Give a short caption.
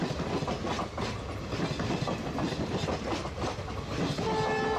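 Indian Railways passenger coaches rolling past close by, wheels clattering over rail joints in a rapid clickety-clack.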